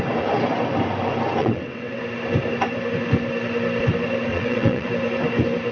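Industrial paper guillotine cutter running with a steady machine hum, with irregular short knocks and thumps as stacks of paper are handled on its steel table.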